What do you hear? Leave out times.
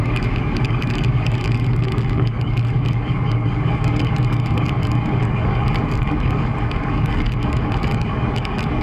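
Steady wind rush on the microphone of a bicycle-mounted camera, with road-bike tyres rumbling on asphalt as the bike rolls along.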